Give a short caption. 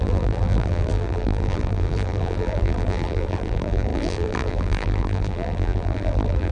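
Tennis balls struck by racquets and bouncing on a clay court in a doubles point.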